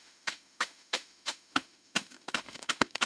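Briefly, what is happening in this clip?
A machete chopping bamboo.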